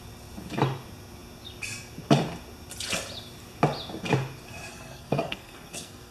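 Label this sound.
baster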